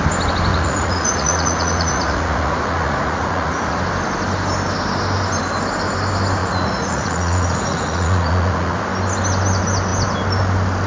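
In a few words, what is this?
diesel train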